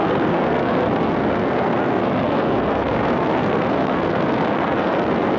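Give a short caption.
Steady, loud wind rush on a handlebar-mounted camera's microphone over the running of a BMW R1150R's flat-twin boxer engine, the motorcycle cruising at an even speed.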